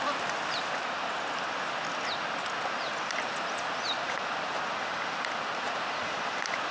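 Horse in harness walking while pulling a two-wheeled cart over sand: a few sharp clicks roughly a second apart over a steady outdoor hiss, with short falling bird chirps scattered through.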